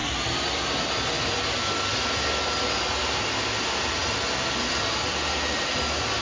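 Countertop blender running at high speed, crushing ice with tequila and margarita mix. The motor winds up with a rising whine at the start, then runs steadily, dropping off near the end.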